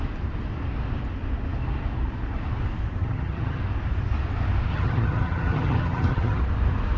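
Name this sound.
freight train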